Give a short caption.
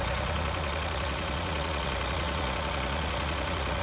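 Diesel engine of a Ford 555 backhoe running steadily as the machine is driven.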